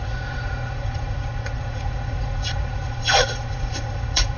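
Blue masking tape being pulled off its roll, a short rasping rip about three seconds in, followed by two sharp clicks near the end.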